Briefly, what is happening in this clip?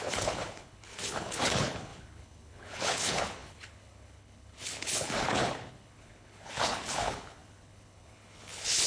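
A karateka moving through kata techniques: a short swishing burst with each movement, about ten in all, some in quick pairs, with quiet pauses between them.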